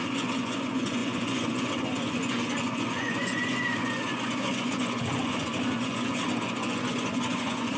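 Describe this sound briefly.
Motorized coconut grater running steadily.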